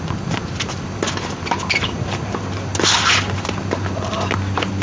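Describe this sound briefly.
Tennis ball popping off rackets and the hard court during a doubles point.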